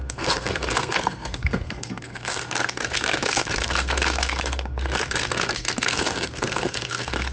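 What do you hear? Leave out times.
Foil blind-box bag crinkling and tearing as it is pulled open.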